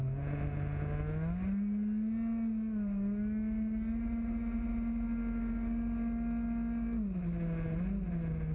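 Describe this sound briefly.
A 50cc two-stroke racing scooter engine at full race pace, recorded onboard: the note holds high and steady on the straights and drops away through the corners.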